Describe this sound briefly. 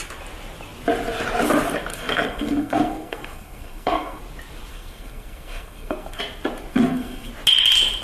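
Irregular clinks, taps and rattles of feeding things being handled: a small milk bottle, a plastic dish and a tin of powdered milk.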